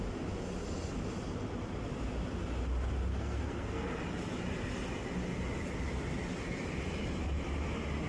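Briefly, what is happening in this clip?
Mercedes-Benz Actros 2546 truck's V6 diesel engine running at low revs while reversing a loaded semi-trailer.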